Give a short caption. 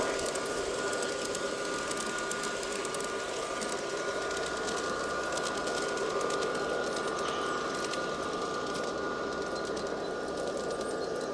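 LGB garden-scale model of a DB class 220 diesel locomotive running with a short train: a steady whine from its motor and gearing, with the wheels clicking and rattling along the track.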